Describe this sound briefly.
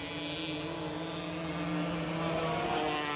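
270 micro sprint car engines running practice laps, their pitch rising and falling as they go through the turns.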